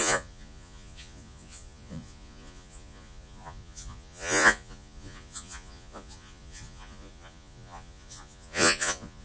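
Close-miked mouth sounds of someone eating fufu with banga soup by hand: three short, loud wet mouth sounds about four seconds apart, with faint clicks of chewing between.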